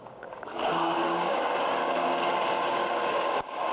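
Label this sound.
electric motor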